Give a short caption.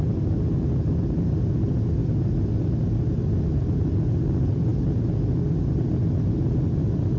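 Steady low roar of a Boeing 737-700 in flight, heard inside the passenger cabin: its CFM56-7B turbofan engines and the rush of air over the fuselage, unchanging throughout.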